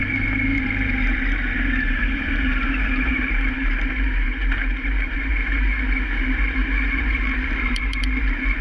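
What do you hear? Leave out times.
Honda Hornet motorcycle engine running while riding, with steady wind rumble on the camera microphone.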